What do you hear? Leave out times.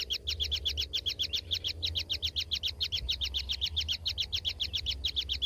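Kingfisher nestlings calling nonstop in a rapid, high, steady chirping trill, with a low intermittent rumble underneath.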